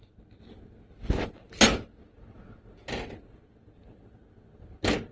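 Handheld laser welding head being handled as its lens cover is refitted: a handful of short metallic clicks and knocks, the sharpest about one and a half seconds in, with a couple more near the end.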